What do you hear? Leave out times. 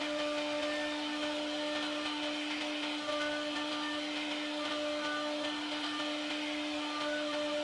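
CNC router spindle running at a steady, unchanging pitch while its bit carves a relief pattern into a wooden door panel, the whine of the spindle over the rough noise of the bit cutting wood.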